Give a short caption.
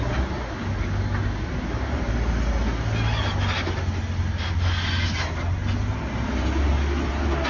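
Diesel engine of a Terex TLB840 backhoe loader running steadily.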